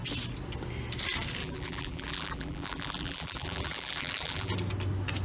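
Crinkling and rustling as hands handle craft paper and small items on a tabletop, with scattered small clicks. It is loudest about three and a half seconds in.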